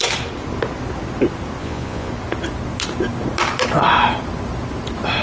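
Aluminium beer can being shotgunned: the pull tab is cracked open with two loud sharp snaps about half a second apart, and the beer drains out through the hole punched in the can's side. A few more sharp clicks of the can follow partway through, with a short breath after them.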